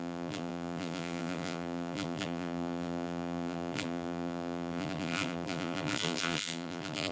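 Scattered sharp clicks and taps from a long-nosed utility lighter worked at a glass memorial-candle jar, loudest in a cluster about six and a half seconds in, over a steady low hum.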